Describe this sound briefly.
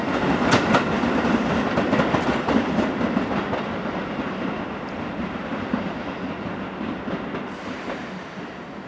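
Keisei 3700-series electric train pulling out and accelerating.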